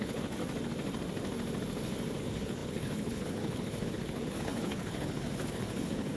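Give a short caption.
CH-46 Sea Knight tandem-rotor helicopter running on the ground with its rotors turning: a loud, even rotor and turbine noise with no change in pitch.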